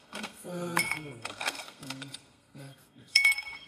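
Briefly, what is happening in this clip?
A drinking glass clinking several times, a couple of the knocks ringing briefly, with a low voice talking in between.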